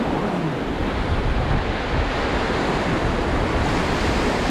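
River rapids rushing and churning around a paddle raft as it runs into whitewater; a steady roar of water that grows a little louder over the first second or two.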